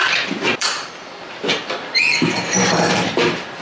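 Tombac (low-zinc brass) wire being hand-drawn through a steel draw plate held in a vise: short scraping, rasping strokes as the wire is gripped and pulled, with a brief squeal about two seconds in.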